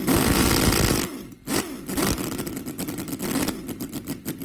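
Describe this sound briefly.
HL VX-800 scale model V8 engine, fitted with a Walbro carburettor, running with the throttle worked by hand so that it rises and falls in speed.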